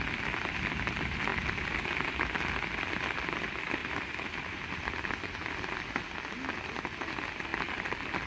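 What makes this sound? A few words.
rain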